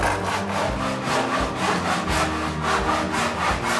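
Handsaw cutting across a wooden boat plank to a marked line, in steady even strokes, about three a second.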